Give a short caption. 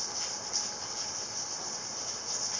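Steady high-pitched insect buzzing that swells and fades slightly, with a few faint soft ticks beneath it.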